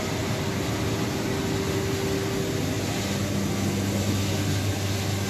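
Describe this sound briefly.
Plastic washing and recycling line running: a steady electric motor hum under a loud, even rush of air from the centrifugal blower and its conveying duct.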